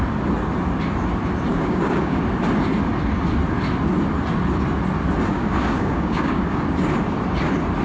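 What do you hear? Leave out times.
Saint Petersburg metro train running through a tunnel, heard from inside the carriage: a steady, loud rumble with occasional clicks from the wheels on the rails.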